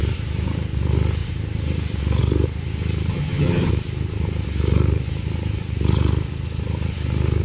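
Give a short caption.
Domestic cat purring while being stroked.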